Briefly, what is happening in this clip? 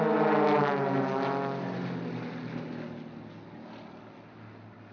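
Propeller engines of four large radio-controlled Extra aerobatic model planes flying a formation pass overhead.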